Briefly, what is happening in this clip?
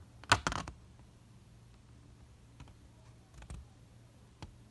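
Scattered light clicks and ticks of a paper warranty card being handled and flexed.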